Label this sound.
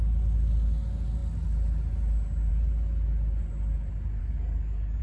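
snow blower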